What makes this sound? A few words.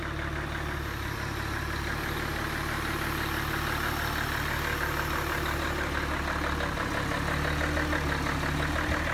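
truck engine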